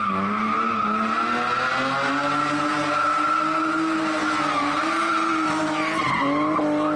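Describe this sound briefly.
Rally car engine revving hard, its pitch climbing and falling again and again as it is driven through a slalom course, with long tyre squeals while the car slides.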